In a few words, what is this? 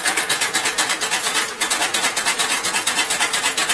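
milk frother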